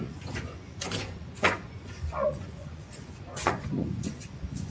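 Outdoor ambience: a low steady wind rumble with scattered sharp clicks and taps at uneven intervals, and a short falling call about halfway through.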